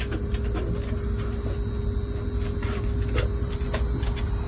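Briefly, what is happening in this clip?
Outdoor background noise.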